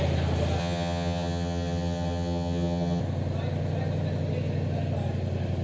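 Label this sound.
engine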